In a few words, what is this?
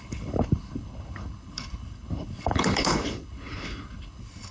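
metal pieces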